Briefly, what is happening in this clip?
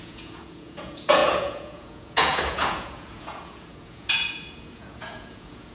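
Dishes and utensils clinking and clattering as they are handled and set down on a kitchen counter: about half a dozen sharp knocks, a few with a brief ring.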